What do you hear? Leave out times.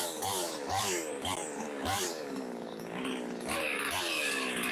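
New West 628 two-stroke chainsaw engine being blipped on the throttle.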